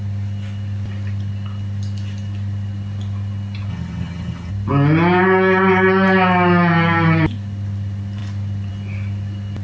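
A boy humming one long closed-mouth "mmm" of enjoyment while chewing a mouthful of bread, starting about four and a half seconds in, rising slightly in pitch and then holding for about two and a half seconds before stopping abruptly. A faint steady electrical hum lies underneath.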